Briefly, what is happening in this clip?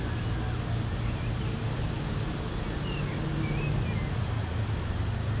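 Distant city ambience: a steady low rumble of far-off traffic.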